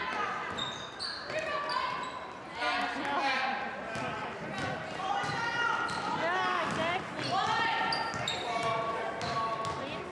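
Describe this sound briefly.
Basketball game in a large gym: the ball bouncing on the hardwood floor, short high sneaker squeaks, and voices of players and spectators ringing in the hall.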